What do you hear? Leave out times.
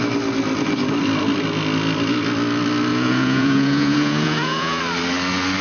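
Motorcycle engine running on the move, its pitch rising and falling several times as the bike speeds up and slows down.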